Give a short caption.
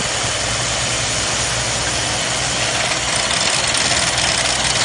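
Tractor-mounted borehole drilling rig at work: its diesel engine running steadily under a steady hiss of water and air spraying out of the borehole around the drill pipe.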